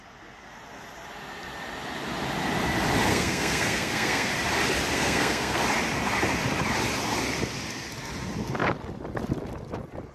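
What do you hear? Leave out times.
ScotRail electric multiple-unit train passing at speed.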